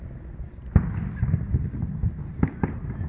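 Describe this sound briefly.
Aerial firework shells bursting over a steady low rumble.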